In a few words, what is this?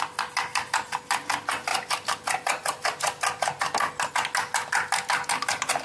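spoon stirring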